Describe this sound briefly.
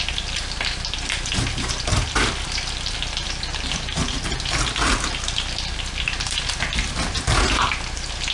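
Chicken frying slowly in oil in a pan, a steady sizzle with crackles.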